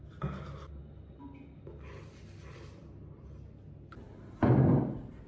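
A single loud thud about three-quarters of the way through, dying away over about half a second. A few short rustling and scraping noises come before it.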